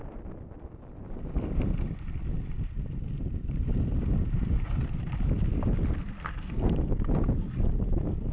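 Wind buffeting the microphone over the rumble of mountain-bike tyres rolling on a gravel track, with a few sharp clicks and knocks, the clearest about two-thirds of the way through.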